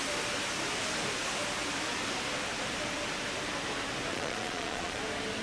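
Indoor water wall: a sheet of water streaming down a tall wall, making a steady, even rush.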